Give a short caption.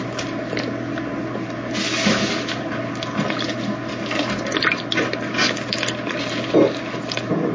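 Ducklings paddling and splashing in shallow water in a stainless steel sink.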